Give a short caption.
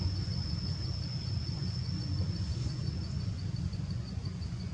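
Outdoor ambience: an insect's steady, high, fast-pulsing trill runs throughout over a low rumble, with a few faint clicks and two faint short chirps.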